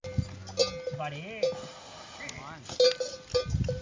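A metal bell hanging from a camel's neck clanking irregularly as the camel shifts, about seven strikes, the loudest about three seconds in. Between the strikes, a faint wavering voice rises and falls.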